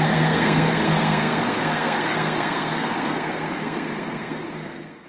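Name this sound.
diesel train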